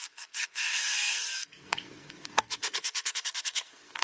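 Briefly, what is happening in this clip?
Cordless drill running in two steady runs with a whine, drilling holes for a wall bracket.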